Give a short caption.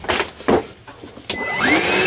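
A few sharp clicks.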